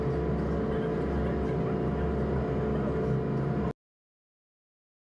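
Ferry's engines running with a steady low hum and several held tones, heard inside the passenger cabin; the sound cuts off abruptly about four seconds in.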